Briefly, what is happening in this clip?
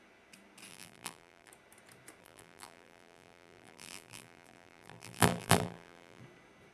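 Scattered small clicks of push buttons being pressed on an old integrated amplifier's front panel.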